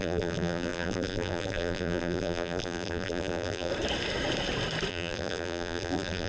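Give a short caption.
Scuba diver breathing through a regulator underwater.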